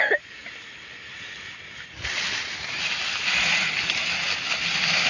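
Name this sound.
straw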